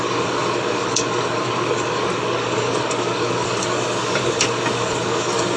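Kitchen utensils clicking sharply against a frying pan of onions and garlic a few times, loudest about a second in, over a steady hum and hiss.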